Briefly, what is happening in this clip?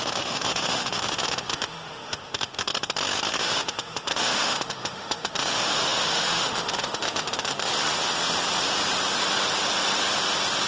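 1918 Gnome nine-cylinder rotary aircraft engine running on a test stand with its propeller turning, a rapid crackling exhaust. Several times its speed falls off briefly and picks back up.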